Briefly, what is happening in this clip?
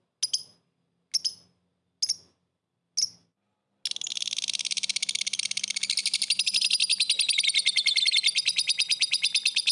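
Lovebird singing.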